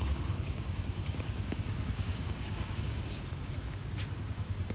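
Wind buffeting the microphone as a steady, fluttering low rumble, over an even hiss of rain falling on the pond.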